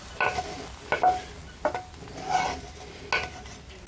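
A frying pan and wooden spatula scraping hot fried onion, garlic and chili pepper out into a stainless steel bowl of raw shredded potato. About six sharp knocks against the metal, each with a short ring, and a soft scrape about midway.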